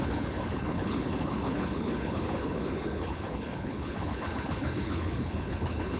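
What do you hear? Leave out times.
Freight train rolling past: a steady rumble of wheels on rail with irregular clicks from the rail joints and a thin, steady, high squeal throughout.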